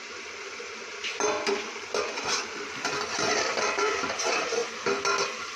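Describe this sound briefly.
Silkworm pupae sizzling in a wok.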